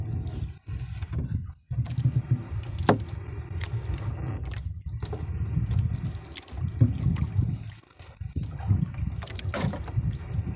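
Wet fishing net being hauled hand over hand into a wooden boat: water dripping and trickling off the mesh as the net and fish rub and scrape against the hull, with a sharp click about three seconds in.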